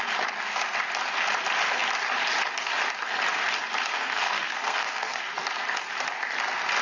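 Applause from a chamber of parliamentarians: many people clapping steadily.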